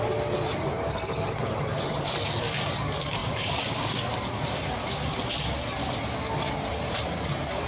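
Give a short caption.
Insects chirring steadily as one even, high-pitched drone, with a few faint clicks scattered through it.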